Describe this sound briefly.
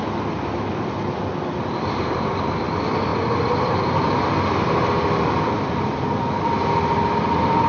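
City buses and road traffic: bus engines running and moving past over a steady traffic hum.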